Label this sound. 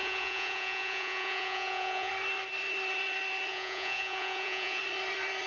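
hair dryer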